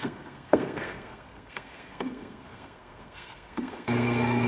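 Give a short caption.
Scattered taps and knocks of tools and wood being handled.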